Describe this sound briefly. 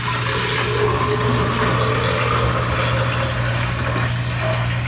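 Water poured in a steady stream from a plastic pitcher into an espresso machine's plastic water reservoir as it fills.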